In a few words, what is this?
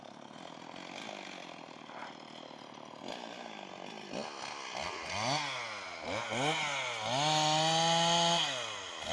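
chainsaw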